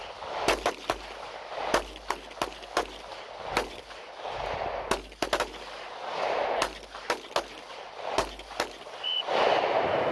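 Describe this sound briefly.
Several handguns firing in a long string of sharp pistol shots at uneven spacing, some close together, as a line of shooters fires on its own time.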